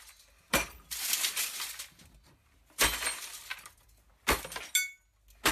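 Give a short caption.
A heavy wooden block pounds the wreckage of a Samsung TV over and over: its plastic casing, screen panel and metal parts crunch, crack and shatter with each blow.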